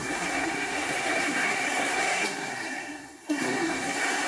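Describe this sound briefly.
Panasonic 1000 W mixer grinder running, blending flour, eggs and coconut milk into a smooth batter.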